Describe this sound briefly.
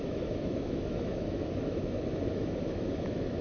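Steady rush of turbulent water churning below a dam spillway, with wind buffeting the microphone.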